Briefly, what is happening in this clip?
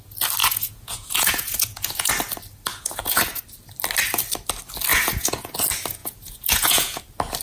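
Hands squishing and folding thick slime, making irregular wet crackling and popping clicks.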